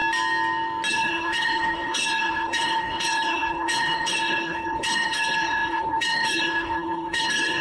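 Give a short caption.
The two electric warning bells of an Italian FS 64 railway level crossing ringing with quick, even strokes, signalling that a train is coming and the barriers are about to close.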